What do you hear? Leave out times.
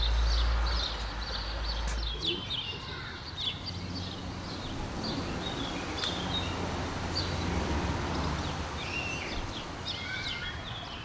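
Outdoor ambience of small birds chirping over a steady background hiss.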